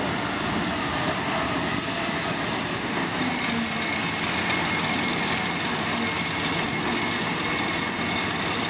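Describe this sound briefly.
Caterpillar 992G wheel loader's diesel engine running under load as the loader works and manoeuvres.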